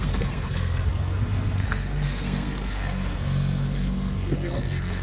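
Boat engine running steadily at trolling speed, a low drone under wind and water noise, with two brief louder hissy stretches about one and a half and four and a half seconds in.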